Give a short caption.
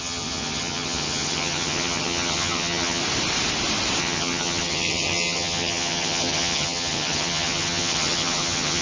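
Floodwater rushing through a swollen river and torrent.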